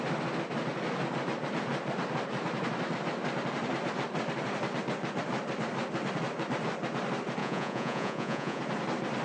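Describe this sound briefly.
A group of Sicilian street drummers, adults and children, beating large rope-tensioned wooden drums with sticks in a dense, continuous rolling rhythm.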